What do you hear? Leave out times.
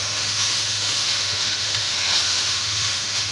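Yellow noodles and prawns sizzling in a wok as they are stir-fried: a steady sizzle, with the spatula scraping and tapping the pan now and then, over a low hum.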